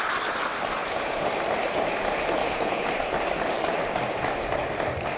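Seated audience applauding steadily, tailing off near the end.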